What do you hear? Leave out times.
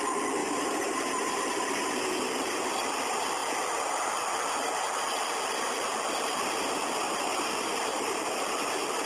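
Passing train, the Ginga overnight express.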